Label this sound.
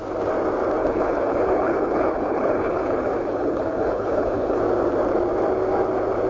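traffic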